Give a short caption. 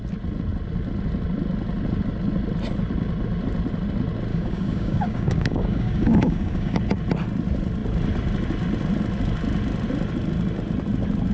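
Small boat's outboard motor running at a steady speed, its hum steady over wind and water noise, with the boat under way.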